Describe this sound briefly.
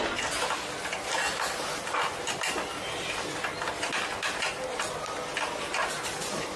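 Irregular light clicks and taps of plastic machine parts being handled and fitted together.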